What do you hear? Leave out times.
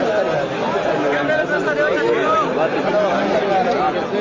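Crowd chatter: many men's voices talking over one another, steady throughout.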